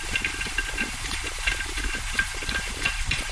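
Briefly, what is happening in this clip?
Irregular light metallic ticks and clicks as a loosened 10mm cylinder head bolt on a Honda VFR800 V4 engine is turned out by hand.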